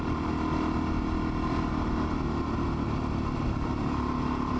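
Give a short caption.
Suzuki DR-Z400's single-cylinder four-stroke engine running steadily at cruising speed, with road and wind noise.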